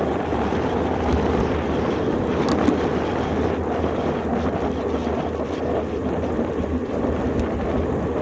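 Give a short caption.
Steady wind noise rushing over the microphone of a handlebar-mounted camera on a moving road bicycle.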